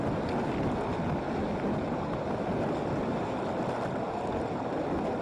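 Fast-flowing open water of the Zanskar River rushing past the edge of the ice: a loud, steady rush of water.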